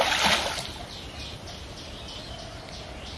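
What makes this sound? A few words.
net splash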